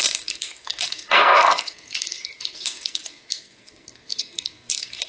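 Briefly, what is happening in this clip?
Cardboard and plastic webcam packaging being torn, crumpled and handled by hand.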